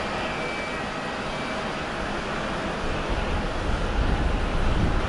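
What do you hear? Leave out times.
Boeing 737-800's CFM56 jet engines as the airliner lands and rolls out on the runway.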